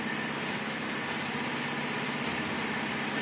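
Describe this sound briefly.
Richpeace multi-head computerized embroidery machine running steadily as it stitches, a constant mechanical whirr.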